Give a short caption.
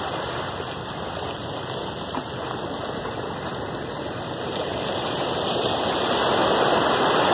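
Small ocean waves breaking and washing up a sandy beach.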